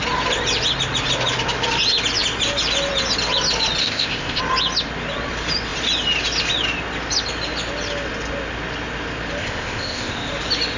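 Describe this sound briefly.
Birds chirping and calling: many short, high calls, often in quick series, with a few lower calls scattered through.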